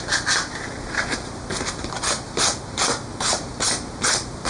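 Folded fine sandpaper (180 grit) rubbed back and forth through the split nock of a cane arrow shaft, about three quick scratchy strokes a second. It is smoothing the sharp edges of the nock so they won't damage the bowstring.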